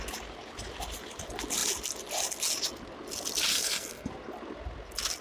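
Handling noise: a hand rubbing and brushing against cloth close to the microphone, an irregular run of soft rustles and scrapes with a few sharper swishes about one and a half and three and a half seconds in.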